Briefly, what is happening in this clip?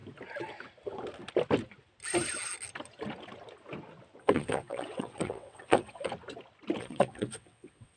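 Small fishing boat knocking and rustling in irregular bursts while an angler works a big tuna on rod and reel.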